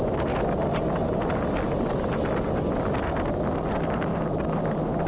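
Wind buffeting the microphone and water spray rushing over the steady drone of a Kawasaki Ultra 310LX jet ski running at about 55 km/h, with a faint low engine hum.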